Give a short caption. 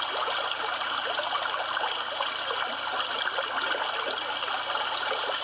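A river's flowing water rushing steadily, an even rush with nothing standing out from it.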